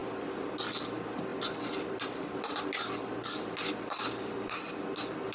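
A metal spoon clinking and scraping against a plastic mixing bowl as chopped strawberries and rhubarb are spooned and tipped out onto pastry dough: a dozen or so irregular clicks and short scrapes, with a sharp click about four and a half seconds in and another at the very end.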